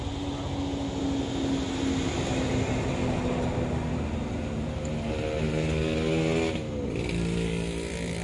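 A motor vehicle's engine running close by. Its pitch sinks slowly at first, climbs, drops sharply about six and a half seconds in, then rises again, as it pulls away through the gears.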